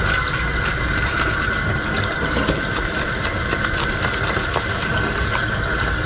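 Kitchen faucet running a steady stream into a stainless steel sink, with small splashes as hands scrub a wet dog under the water.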